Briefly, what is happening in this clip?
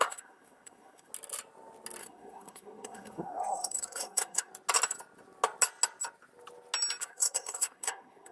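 Steel weight plates clinking and knocking against each other and the mower's front weight-kit hanger as they are hung in place. The sharp metallic knocks are scattered.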